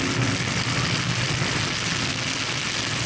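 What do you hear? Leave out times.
Mazda MX-5 Miata's four-cylinder engine running hard during an autocross run, its pitch shifting a little as the driver works through the cones. Heard from inside the open cockpit, with steady wind and road noise.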